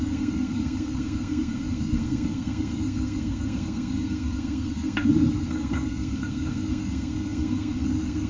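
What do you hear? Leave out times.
Sliced onions frying in a stainless steel wok: a steady sizzle over a constant low rumble, with a few sharp knocks of a wooden spatula against the pan.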